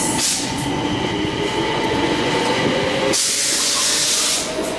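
Stockholm metro train pulling away, its motors giving a rising whine. A burst of hiss comes about three seconds in and lasts about a second.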